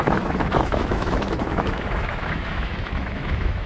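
Mountain bike rolling fast over a stony dirt singletrack: wind buffeting the microphone in a steady low rumble, with frequent clicks and clatter from the tyres and bike over the stones.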